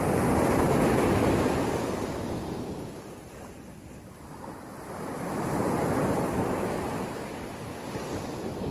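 Gentle surf on a sandy beach: small waves breaking and washing up the sand, swelling twice about five seconds apart.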